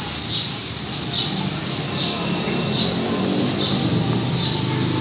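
A bird repeating a short, high, falling call about eight times, roughly every three-quarters of a second, over a steady low background rumble.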